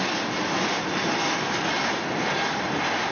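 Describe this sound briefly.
A freight train rolling past at speed.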